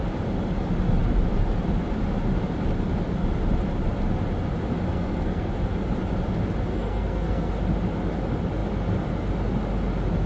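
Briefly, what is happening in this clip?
Rainy city street ambience: traffic and rain hiss over a heavy low rumble.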